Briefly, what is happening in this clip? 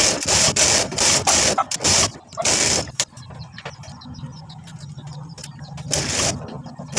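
Flatbed hand knitting machine.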